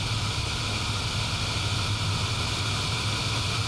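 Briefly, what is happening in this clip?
A car driving at steady road speed: continuous tyre and road noise over a low engine hum.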